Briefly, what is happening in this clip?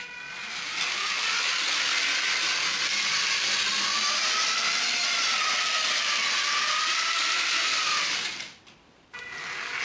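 Lego 9V train running on plastic track: the motor whines with a slightly wavering pitch over the wheel rattle, in long runs that stop and start.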